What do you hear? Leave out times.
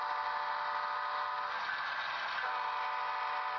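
Diesel locomotive air horn sounded by the HO-scale BNSF model train's sound system: a series of blasts.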